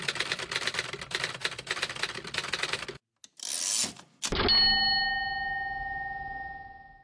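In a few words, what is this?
typewriter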